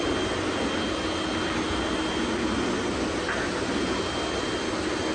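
Robot vacuum cleaners running: a steady whir of their suction motors with a faint high whine. A light click comes a little past halfway.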